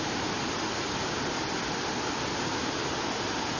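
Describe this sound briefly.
Mountain river cascading over boulders.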